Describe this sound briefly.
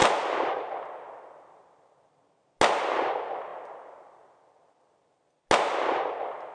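Ten pistol shots.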